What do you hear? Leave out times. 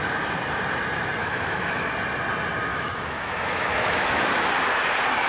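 Freight wagons rolling across a railway bridge over a river weir, mixed with the steady rush of the weir water.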